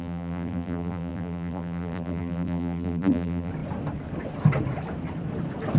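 Steady wind and water noise aboard an open fishing boat, with a few short knocks in the second half.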